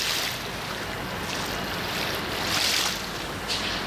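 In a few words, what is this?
train horn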